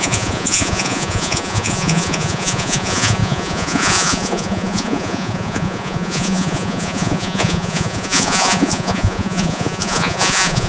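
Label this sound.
hand tools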